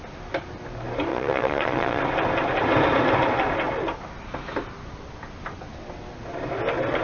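Electric sewing machine stitching lace onto a paper tag in two runs: the first starts about a second in, its motor pitch rising and then falling over about three seconds before it stops; after a pause with a few clicks, a second run starts near the end.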